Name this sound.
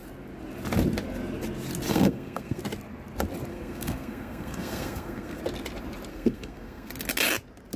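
scraping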